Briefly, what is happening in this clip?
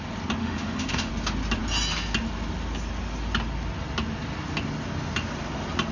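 Sweet potato balls frying in a wok of hot oil, with a steel ladle clicking and scraping against the wok, over a low steady rumble.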